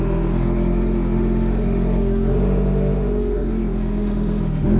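Side-by-side UTV engine running steadily under way on a dirt trail, heard from inside the cab. The pitch lifts a little partway through, then dips and climbs sharply near the end as the throttle changes.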